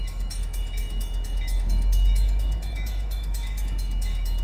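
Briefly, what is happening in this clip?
Diesel locomotive running light.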